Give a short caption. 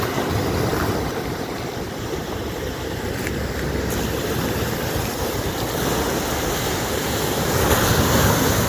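Surf breaking and washing over a rocky shore in repeated surges, with wind gusting over the microphone.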